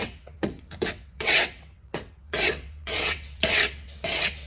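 A metal spoon stirs seasoned flour in a plastic mixing bowl, scraping in quick repeated strokes, about two a second.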